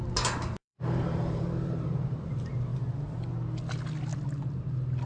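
A steady low motor drone, after a brief cut to silence about a second in.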